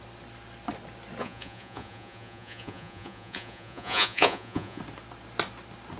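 A sealed cardboard trading-card case being opened and handled by hand: scattered light scrapes and clicks, with a louder rustling scrape about four seconds in and a sharp click a second later.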